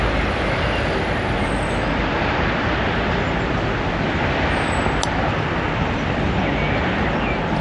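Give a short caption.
Street traffic.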